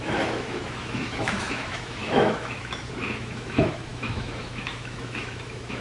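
All-butter shortbread with nibbed almonds being chewed close to the microphone: soft, irregular crunching in short bursts, loudest about two and a half and four seconds in.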